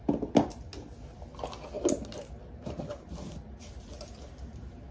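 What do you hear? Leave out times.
Hands handling small objects.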